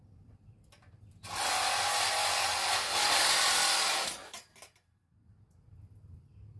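A cordless drill runs in one steady burst of about three seconds, starting about one and a half seconds in, with a few short clicks as it stops.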